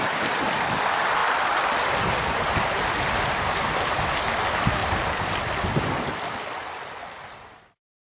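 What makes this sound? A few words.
stream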